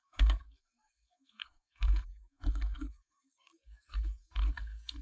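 Computer keyboard being typed on: several short runs of keystrokes with pauses between them, each run carrying a dull low thud.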